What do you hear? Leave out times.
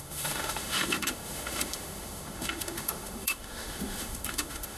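Hose pliers clicking and scraping against a steel drum-brake backing plate as they squeeze a retainer's spring tabs, with a few sharp metal clicks spread through.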